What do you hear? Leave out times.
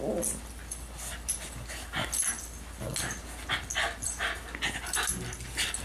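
A senior Shiba Inu and a puppy play-fighting.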